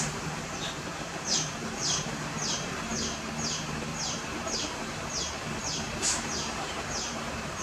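A series of short, high, falling chirps repeating about twice a second, with louder ones near the start and about five and a half seconds in.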